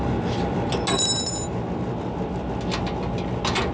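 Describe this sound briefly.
Split AC outdoor unit running with a steady hum as an Allen key turns the thin-pipe service valve shut, the first step of a pump-down that lets the compressor pull the refrigerant into the outdoor unit.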